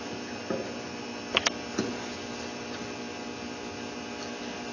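A few light clicks and taps as the magneto side cover of an ATV engine is handled and worked loose, over a steady faint hum.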